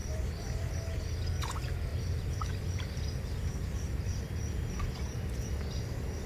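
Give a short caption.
Water splashing as hands work a gill net in shallow muddy floodwater.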